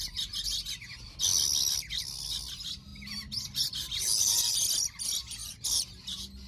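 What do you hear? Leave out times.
Red lorikeets calling: rapid, high-pitched chirps and harsh squawks that come in stretches with short pauses.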